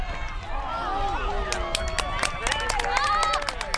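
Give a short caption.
Overlapping voices of sideline spectators and young players calling out, none of it clear speech.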